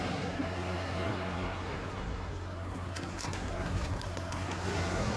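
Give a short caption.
Ocean surf breaking and washing up the beach in repeated swells, with wind buffeting the microphone.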